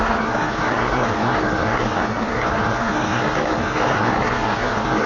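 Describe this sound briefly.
Wind rushing over the onboard camera's microphone on a descending Apogee Aspire model rocket: a loud, steady rushing noise.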